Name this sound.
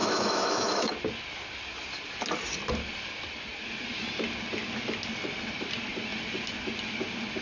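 drill press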